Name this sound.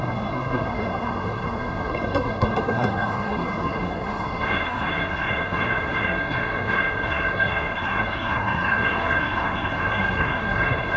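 light-rail train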